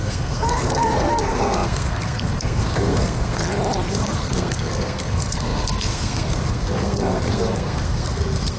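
Kittens eating wet cat food, giving short wavering mews in three bouts amid small chewing clicks. One thump comes about three seconds in, over a steady low rumble.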